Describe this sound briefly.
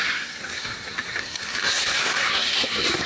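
Wind and rushing water on a racing yacht under way in rough open sea: gusting wind buffets the microphone while water hisses past the hull, with spray hitting the camera. The rush swells and eases in surges.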